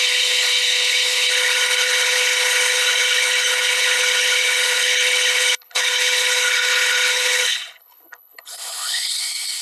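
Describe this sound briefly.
Metal lathe running at speed, its spindle and drive giving a steady whine of several held tones. It cuts off sharply a few times.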